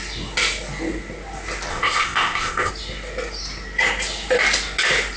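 Clinks and knocks from a Thermomix's stainless steel mixing bowl as it is handled and emptied out by hand: several short, sharp knocks spread through, the loudest about four and a half seconds in.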